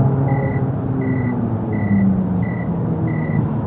Sound effects > Animals
Crickets 2 Davis 08112025
Crickets while plane flies overhead.
prop, Crickets